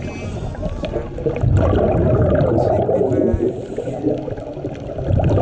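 Underwater gurgling of scuba regulator exhaust bubbles as divers breathe out, in surges a few seconds apart.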